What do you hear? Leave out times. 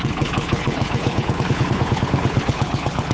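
Ursus C45 tractor's single-cylinder two-stroke hot-bulb engine running with a steady, rapid thumping beat, heard from the driver's seat.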